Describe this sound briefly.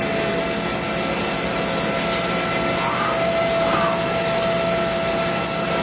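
Makino V22 vertical machining center's high-speed spindle hard-milling hardened powdered-metal steel with a small end mill. A steady machine sound with a constant mid-pitched hum and several high whining tones over a hiss.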